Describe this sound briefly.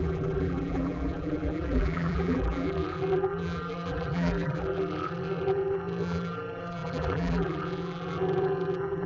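Loud 410-cubic-inch small-block Ford V8, a bored-and-stroked 351 Windsor, in a 1986 Fox-body Mustang GT at full throttle, climbing in pitch through the gears of its manual transmission. The pitch falls sharply at each upshift and climbs again.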